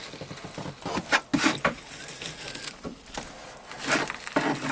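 A chisel scraping and chipping oil-soaked spray foam out from beside a steel tank in a boat's bilge, in irregular strokes.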